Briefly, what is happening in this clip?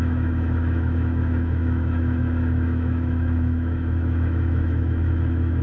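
Tiller-steered outboard motor on a small aluminium boat running steadily under way, a constant low drone that holds the same speed throughout.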